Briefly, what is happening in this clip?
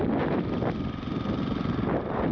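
5 hp Briggs & Stratton single-cylinder lawnmower engine driving a homemade motorized bicycle along the road, running steadily at speed.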